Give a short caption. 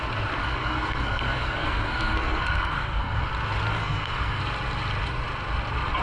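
Motorcycle engine running at low speed, its pitch rising and falling with the throttle.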